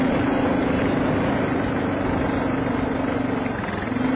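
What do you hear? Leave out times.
Dual-sport motorcycle's single-cylinder engine running at a steady trail speed, heard from the rider's own bike.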